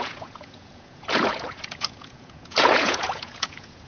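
A small hooked pike splashing at the surface beside the boat, twice, each splash about half a second long.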